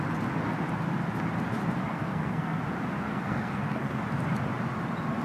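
Steady outdoor background noise, an even hiss without any clear pitch, with a few faint ticks scattered through it.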